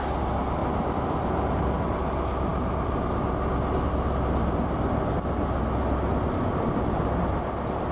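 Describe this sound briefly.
Class 43 HST power car's diesel engine running as it moves past.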